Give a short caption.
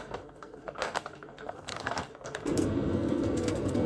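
Puri frying in hot oil. First a run of irregular crackles and clicks.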